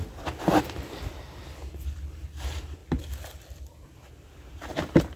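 Light handling noise from plastic cups and containers: a few scattered knocks and rustles over a low rumble.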